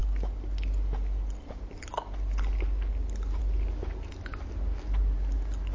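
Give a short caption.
Close-miked chewing of sticky rice and durian: many small wet clicks and smacks of the mouth over a strong, uneven deep rumble. Soft squishing as ripe durian flesh is torn apart with gloved hands.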